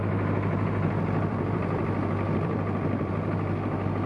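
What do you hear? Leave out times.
Vintage tractor engine running steadily while driving, heard from the seat.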